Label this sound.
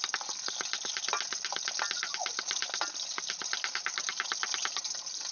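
knife chopping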